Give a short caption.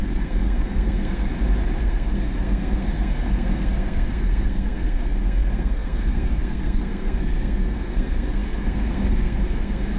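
Steady low rumble of a vehicle's engine and cabin noise, heard from inside as it creeps slowly forward in a queue, with a faint steady hum over the rumble.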